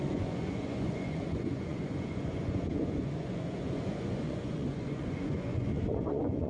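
Strong storm wind buffeting the phone's microphone as a steady loud rumble, turning uneven and gusty near the end.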